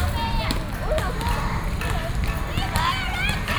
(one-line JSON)
{"title": "榮星公園, Zhongshan District - Play basketball", "date": "2014-01-20 15:09:00", "description": "elementary school students playing basketball, Traffic Sound, the sound of the Kids playing game, Binaural recordings, Zoom H4n+ Soundman OKM II", "latitude": "25.06", "longitude": "121.54", "timezone": "Asia/Taipei"}